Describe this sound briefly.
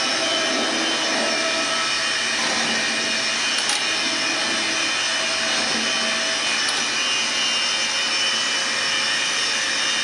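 Techno Isel CNC router running: a loud, steady whine made of several high, fixed tones over a rush of air-like noise.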